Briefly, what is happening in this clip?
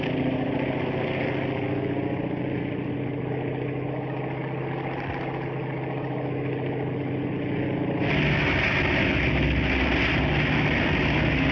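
Piston aircraft engine of a TBF Avenger droning steadily on its landing approach.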